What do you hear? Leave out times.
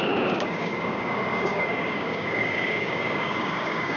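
Flight-line noise around parked Saab Gripen fighters.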